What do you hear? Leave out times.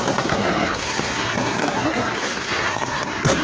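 Fireworks going off: a continuous crackle of many small bangs.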